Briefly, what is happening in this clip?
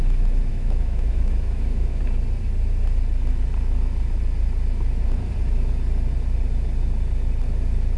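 Car's engine and road noise heard from inside the cabin while driving slowly.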